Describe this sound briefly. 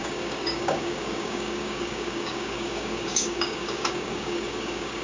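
Scattered metallic clinks and knocks as steel parallels and a 1/4-inch aluminium plate are set into a machine vise, over a steady machine hum.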